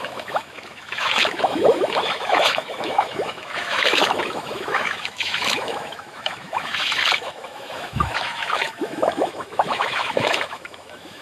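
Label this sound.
wading footsteps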